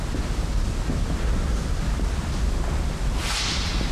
essen, hohe domkirche, inside church
inside the church hall. Some steps and silent whispers of the visitors, a door in the overall silence of the place.
Projekt - Stadtklang//: Hörorte - topographic field recordings and social ambiences
Kulturpfad Essen - topographic field recordings and social ambiences
Essen, Germany, 31 May 2011